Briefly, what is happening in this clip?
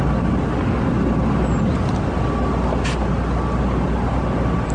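Steady low rumble of distant traffic.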